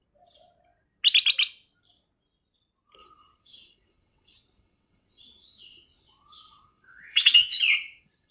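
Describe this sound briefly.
Black-crested bulbul singing.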